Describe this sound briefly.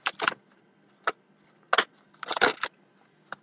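Trading-card box packaging being torn open and handled: irregular crackles, rips and short scrapes of wrap and cardboard, with brief pauses between them.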